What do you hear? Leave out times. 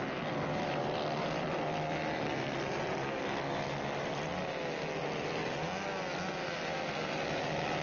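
Several 150 Kayak-class racing kart engines running hard around a dirt track. Their overlapping engine notes rise and fall as the karts accelerate and back off.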